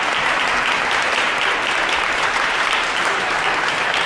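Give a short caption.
Concert audience and orchestra players applauding steadily after a performance.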